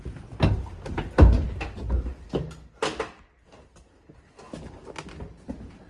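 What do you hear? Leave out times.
Footsteps and the knocking of carried gear as soldiers walk through a hallway: a string of irregular thumps and clicks.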